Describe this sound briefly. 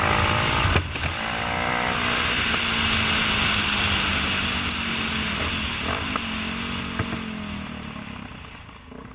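Suzuki DRZ400S's single-cylinder four-stroke engine, breathing through an aftermarket end can, accelerating hard.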